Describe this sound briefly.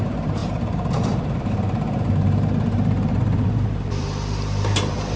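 Weber Searwood pellet grill running with a steady low hum.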